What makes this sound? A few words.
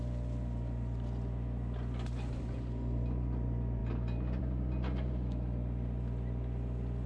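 excavator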